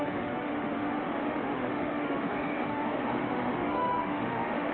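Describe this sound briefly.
JR Kyushu ED76 electric locomotive (ED76-90) starting slowly away with its sleeper train: a steady, even running noise with a constant low hum.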